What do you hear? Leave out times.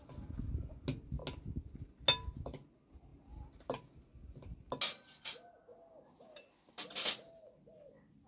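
A metal spoon clinking against a glass bowl as cauliflower florets are coated in batter, many light clinks over a low rumble.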